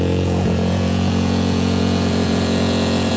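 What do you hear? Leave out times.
Honda ML motorcycle's single-cylinder four-stroke engine, built out to a 79 mm bore, running on the stand through an aftermarket muffler.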